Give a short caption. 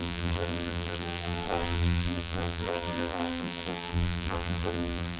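Spatula scraping and knocking around a nonstick frying pan as onions and spice powders are stirred and sautéed in hot oil, with a steady sizzle underneath.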